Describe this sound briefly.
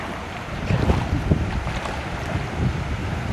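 Pool water splashing and sloshing as a swimmer tumbles through forward rolls.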